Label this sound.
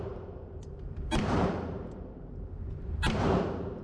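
pistol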